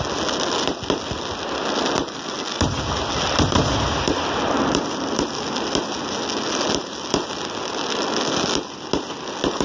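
Aerial fireworks going off: a string of sharp bangs at uneven intervals, roughly two a second, with a deeper rumbling burst about four seconds in.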